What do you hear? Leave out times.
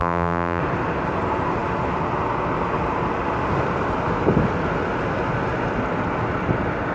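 Steady road and engine noise heard from inside a vehicle's cabin while driving at cruising speed.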